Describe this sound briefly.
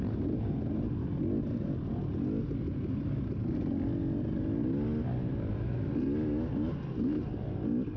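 Dirt bike engine revving up and down over and over as the throttle is worked during an off-road hare scramble ride.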